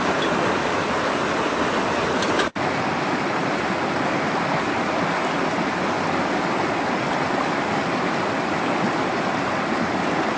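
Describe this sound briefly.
Steady rushing of a shallow, rocky river running over rapids.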